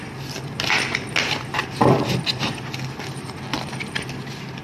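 Tarot cards being handled and laid down on a table: a scatter of sharp taps and slaps, the loudest about two seconds in with a dull thud.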